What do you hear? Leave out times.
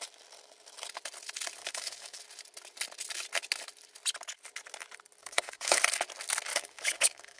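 Irregular rustling and crinkling with sharp little clicks as clothes and plastic-wrapped items are handled and packed into an open suitcase.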